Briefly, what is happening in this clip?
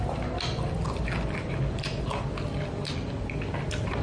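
Close-up mouth sounds of chicken feet in red chili sauce being bitten and chewed by hand, with many sharp clicks and crunches at an irregular pace throughout, over a low steady hum.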